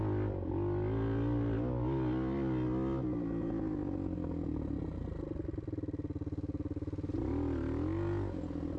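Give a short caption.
Suzuki DR 125's single-cylinder four-stroke engine running under way off-road, its revs rising and falling several times as the throttle is worked.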